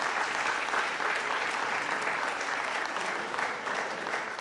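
Audience applauding, a steady stretch of many hands clapping.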